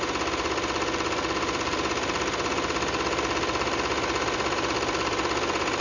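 Fifteen-needle commercial embroidery machine stitching lettering into a knitted beanie, its needle bar running at high speed with a rapid, even chatter of needle strokes.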